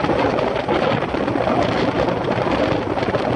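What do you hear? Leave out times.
Wind buffeting the microphone of a bicycle-mounted camera at about 25 mph: a continuous rushing noise full of irregular crackling gusts, with no letup.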